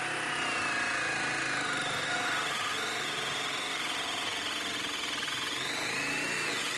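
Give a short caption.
DeWalt cordless drill running at full speed with a hole saw cutting slowly into plywood.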